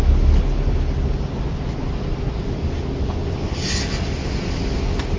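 Outdoor city ambience dominated by a low, uneven wind rumble on the microphone, with distant traffic underneath. A brief hiss comes about three and a half seconds in.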